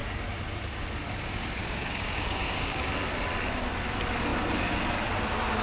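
Steady outdoor background noise of a busy car-show parking lot: a low rumble with distant vehicle sounds, a little louder just past the middle.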